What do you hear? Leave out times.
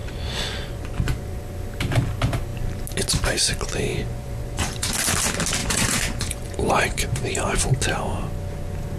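A man whispering close to the microphone, too soft to make out.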